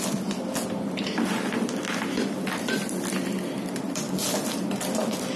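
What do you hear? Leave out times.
Handfuls of sun-dried potting-soil mix scooped by hand from a plastic tub and dropped into a plastic planter: irregular crumbling and pattering of soil, with scattered short clicks and knocks.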